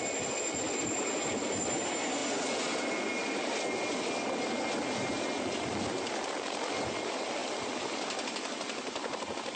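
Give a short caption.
Helicopter flying low and close, its rotor and engine running loud and steady as a dense, rapid chop.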